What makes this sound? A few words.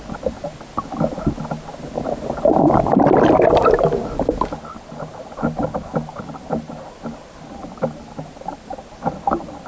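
water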